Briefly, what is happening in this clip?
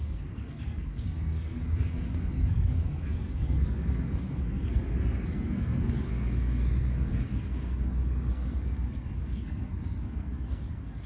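Small birds chirping in many short, quick calls over a low, steady rumble of outdoor background noise.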